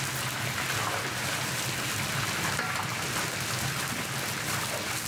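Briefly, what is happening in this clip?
Meat and onions frying in hot oil in a large kazan: a steady, loud sizzle with a low steady hum beneath it.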